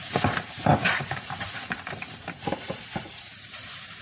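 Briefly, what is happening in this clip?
Hands in disposable plastic gloves tossing cut grilled pork belly with onion and bell pepper in a plastic tray: crinkling of the gloves and wet, crackly rustling of the food.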